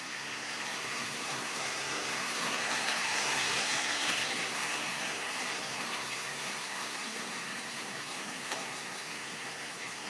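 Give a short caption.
Model railway trains running.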